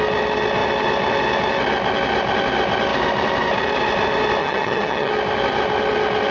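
JCB 8080 ZTS excavator's diesel engine and hydraulics running steadily under working load as the machine slews and digs, heard from inside the cab, with a steady high whine over the engine.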